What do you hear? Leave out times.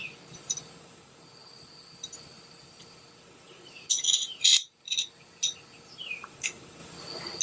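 Small metallic clicks and clinks of a hex nut driver and the nut against a steel pistol slide as a front sight is screwed on and tightened.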